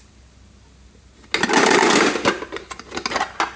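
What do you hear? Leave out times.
Plastic makeup compacts and small containers being handled, opened and set down: scattered clicks, clacks and rustles in about six short bursts with quiet between them.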